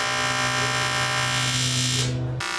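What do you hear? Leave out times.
TIG welding arc from an ARCCAPTAIN 200P AC/DC welder buzzing steadily while welding aluminium frame tubing.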